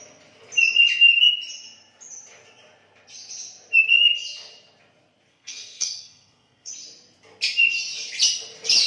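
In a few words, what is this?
bulbul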